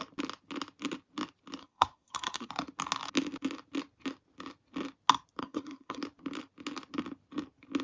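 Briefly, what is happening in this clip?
Close-miked biting and chewing of a lump of white chalk: a dry, gritty crunch of dense rapid crackles in a chewing rhythm, with a sharper snap at each fresh bite several times over.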